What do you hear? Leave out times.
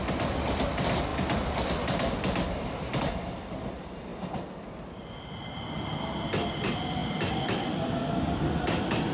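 Keisei electric trains passing through a station one after another, wheels clattering over the rail joints.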